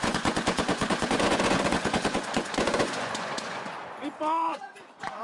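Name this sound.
rifle gunfire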